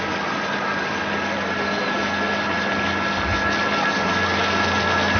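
Radio-controlled model boat's motor running at speed with a steady high whine over the rush of its wake, growing slightly louder as the boat approaches.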